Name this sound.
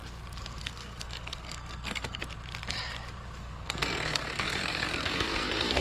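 chainsaw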